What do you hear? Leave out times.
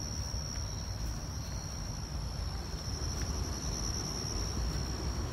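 A steady, high-pitched insect trill that holds without a break, over a low background rumble.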